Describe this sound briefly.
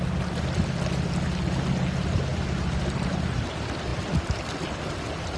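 River water pouring over a low stone weir, a steady rush of white water.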